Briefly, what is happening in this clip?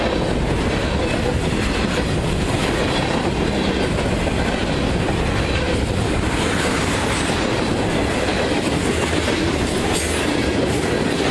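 Freight train passing close by.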